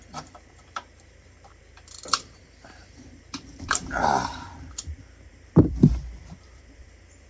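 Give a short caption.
Scattered light clicks and rustling of hand tools and a shop rag working around an ATV engine's oil drain plug.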